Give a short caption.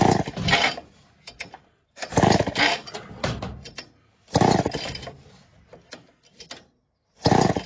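Homelite Super XL-923 82cc chainsaw being pull-started.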